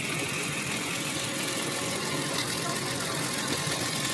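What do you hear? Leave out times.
Puffed-snack extruder line running.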